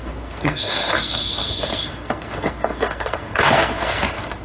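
Cardboard and plastic packaging of a boxed Funko Pop vinyl figure being handled as the figure is taken out: a sliding hiss for about a second, then small clicks and rustles, with a sharp knock a little under three and a half seconds in and another just after five.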